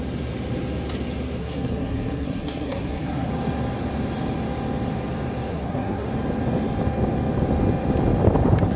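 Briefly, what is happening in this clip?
Jet engine noise on an airfield flight line: a steady turbine whine of several held tones over a broad rushing noise.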